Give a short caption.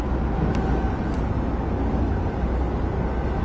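Steady low rumble with a faint steady hum from a large container ship's engines and machinery as it passes close by.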